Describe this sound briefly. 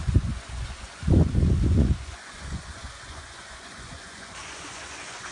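A small mountain stream trickling over rock: Silver Cascade shrunk by drought to a thin flow of water.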